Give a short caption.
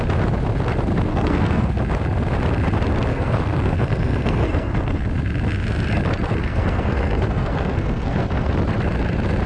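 Wind rushing loudly over the microphone of a camera on a moving motorcycle, with the bike's engine running underneath.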